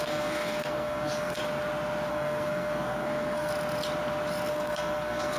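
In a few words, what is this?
carving knife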